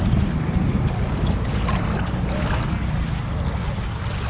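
Wind buffeting the camera microphone: a steady low rumble.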